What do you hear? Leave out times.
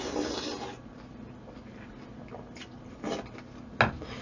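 A person eating quietly.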